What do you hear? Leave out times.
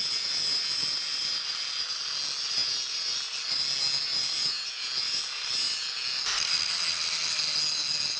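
Angle grinder with a coarse sanding disc grinding the rusty steel face of a sledgehammer head: a steady high-pitched grinding hiss over the hum of the motor, taking out pitting before finer flap-wheel work.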